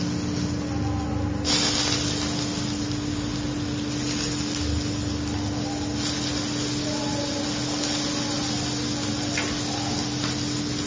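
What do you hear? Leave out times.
Raw prawns frying in shallow oil on a flat pan.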